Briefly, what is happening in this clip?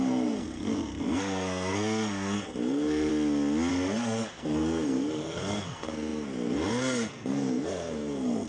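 KTM enduro motorcycle engine revving hard and repeatedly rising and falling in pitch, under load on a steep, leaf-covered climb.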